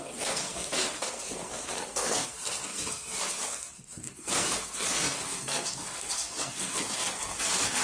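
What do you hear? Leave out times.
A dog ripping open paper gift wrapping with its mouth, the paper crinkling and tearing in irregular bursts.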